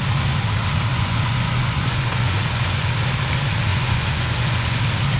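Chicken and sauce cooking in a pot, giving a steady sizzling hiss over a low steady hum; the hiss drops away near the end.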